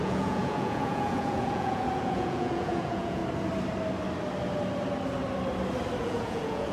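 Madrid Metro electric train pulling into the station and braking alongside the platform: rumbling wheels on the rails and a motor whine that falls steadily in pitch as the train slows.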